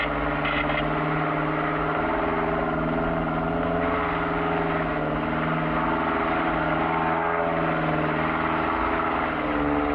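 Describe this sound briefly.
Kia Sportage's engine heard from inside the cabin, pulling slowly over a rough off-road track.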